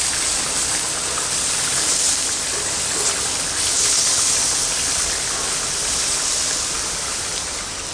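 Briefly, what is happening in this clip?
Shrimp and zucchini slices sizzling on a hot ridged grill pan over a gas burner, a steady hiss that swells louder several times as pieces are laid on and turned with tongs.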